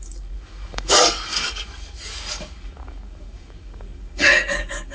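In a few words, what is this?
breathing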